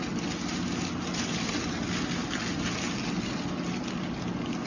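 Sheets of tissue paper rustling and crinkling as they are lifted and squared up by hand, over a steady low hum.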